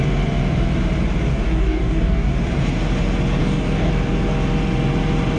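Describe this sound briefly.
John Deere 3046R compact tractor's three-cylinder diesel engine running steadily with a deep, heavy rumble.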